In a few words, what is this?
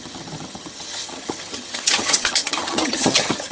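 handling noise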